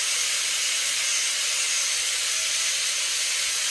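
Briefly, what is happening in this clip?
Loud, steady whir of an electric motor blowing air, like a hair dryer running on one setting, with a thin whine over a rushing hiss.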